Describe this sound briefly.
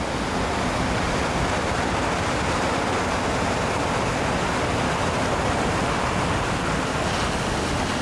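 Sea surf against a rocky shore: a steady rushing that swells and eases.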